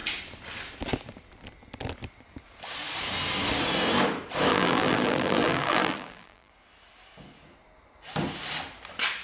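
Cordless drill boring into a car's door panel. After a few clicks of handling, it runs hard for about three seconds with a whine that climbs as the motor spins up. Two short bursts of drilling follow near the end.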